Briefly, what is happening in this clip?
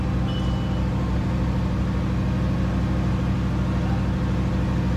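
Steady running noise of a moving diesel-hauled passenger train, heard on board: an even engine drone with rumble.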